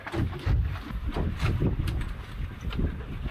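Gusty wind buffeting the microphone on an open boat at sea, an irregular low rumble that grows louder about half a second in.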